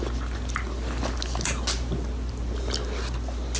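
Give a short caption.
A person chewing a mouthful of Cool Whip cheesecake close to the microphone: soft, wet mouth clicks and smacks.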